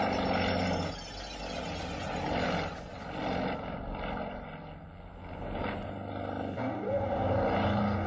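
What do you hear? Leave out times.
Propeller-driven aerobatic planes' piston engines droning as they fly past, the engine note and loudness rising and falling with each pass.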